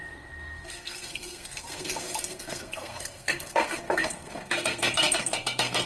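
Cooked green pepper, onion and celery in liquid being poured from a pan into a large empty stainless steel stockpot, splashing in. From about halfway a spoon scrapes and clinks rapidly against the metal pan as the last of the mixture is scraped out.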